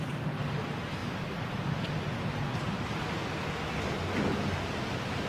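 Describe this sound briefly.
Steady outdoor street ambience: an even wash of distant traffic noise with a faint low hum underneath.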